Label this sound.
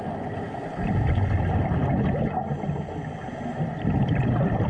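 scuba bubbles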